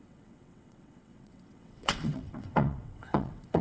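A 7-iron swung into a Vice Pro Soft golf ball off an artificial-turf hitting mat: one sharp club-on-ball strike about two seconds in, followed by three lighter knocks coming closer together.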